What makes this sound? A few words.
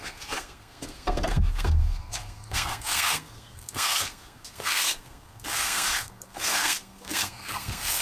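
brush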